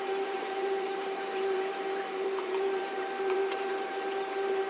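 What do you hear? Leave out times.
Steady machine hum with a constant pitched drone and an even hiss of moving air: commercial laundromat dryers and washers running.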